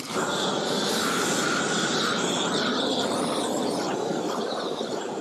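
Hose-fed propane roofing torch burning with a steady hiss of flame, turned up louder near the end. It is heating the old coating on the torch-down roof so that it bubbles up and can be scraped off.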